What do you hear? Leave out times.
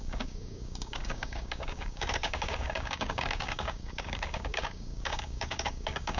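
Computer keyboard keys clicking as a line of code is typed, in quick runs of keystrokes with short pauses between them.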